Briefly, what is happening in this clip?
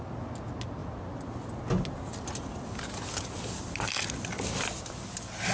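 Car keys jingling, with a few sharp clicks and knocks as they are handled near the ignition.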